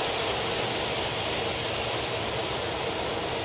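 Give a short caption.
Slovenian Railways class 664 diesel-electric locomotive idling at a standstill, a steady engine hum, with a hiss that dies away over the first part.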